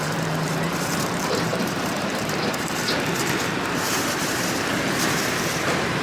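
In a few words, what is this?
traffic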